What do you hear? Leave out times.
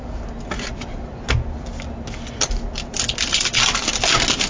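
Trading cards and their packaging being handled: light clicks and taps of cards.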